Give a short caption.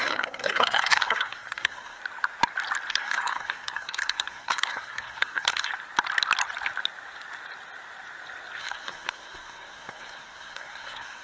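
River water sloshing and gurgling around a camera held at the waterline, with the rush of a small rocky cascade behind.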